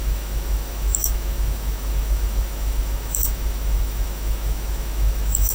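Three faint computer mouse clicks, about two seconds apart, over near-silent room tone.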